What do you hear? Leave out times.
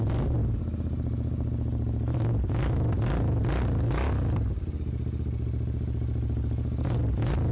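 A 2019 Royal Enfield Continental GT 650's parallel-twin engine running loud through aftermarket exhaust mufflers.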